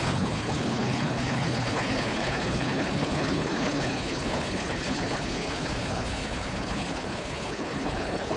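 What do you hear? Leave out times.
Diesel locomotive passing at close range, its engine running with a steady low drone over the rolling of its wheels on the rails.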